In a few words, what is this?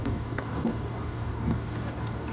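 plastic parts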